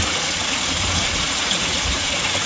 Sound effects > Natural elements and explosions
From a small stream/fall in Hvalvik, on the Faroe Islands. Recorded with Samsung phone.